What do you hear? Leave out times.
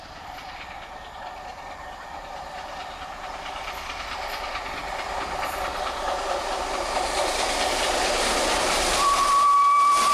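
Steam locomotive 60103 Flying Scotsman approaching at speed, growing steadily louder.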